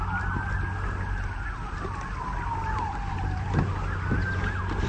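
Emergency vehicle siren in the background, wailing slowly up and down in pitch: it rises for about a second, falls for nearly three, then rises again near the end.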